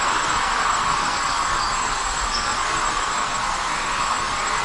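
Outdoor riverbank ambience: a steady rushing hiss with a few faint bird chirps about a second and a half to two and a half seconds in.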